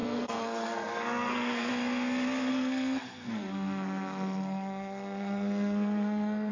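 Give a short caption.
Small rally cars' engines revving hard around a circuit.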